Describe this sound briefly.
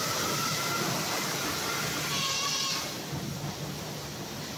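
Snack production line machinery running with a steady low hum.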